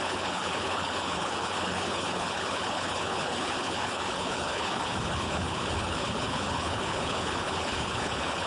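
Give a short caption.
Heavy rain falling steadily, with water streaming off a roof edge.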